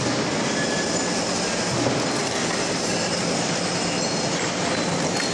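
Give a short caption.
Loud, steady din of forging-shop machinery under a low hum.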